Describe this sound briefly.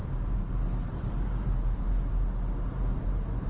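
Steady in-cabin drone of a 2017 BMW 116d cruising at motorway speed: deep road and tyre rumble with its 1.5-litre three-cylinder turbodiesel running evenly underneath, without any change in pace.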